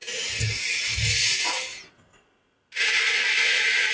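A person breathing close to the microphone: two slow, hissing breaths of about two seconds each, with a short silence between them.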